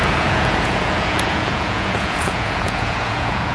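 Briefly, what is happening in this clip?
Road traffic noise: a steady rumble of passing vehicles that slowly fades.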